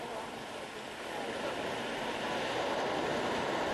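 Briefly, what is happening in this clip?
Sea waves breaking on a pebble beach.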